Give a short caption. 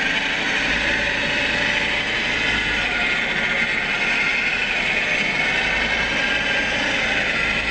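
Radio-controlled scale model of a Cat 966 wheel loader working: a steady mechanical whir that swells and eases a little as it moves and digs.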